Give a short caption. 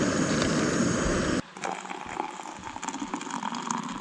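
Portable gas camp stove burner running with a steady rushing sound, heating water for coffee, with a few small clicks.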